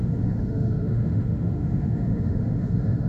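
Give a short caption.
A steady low rumble with a faint constant hum.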